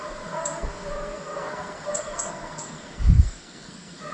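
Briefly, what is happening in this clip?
Deer hounds baying in chorus in the distance, in long overlapping howling notes.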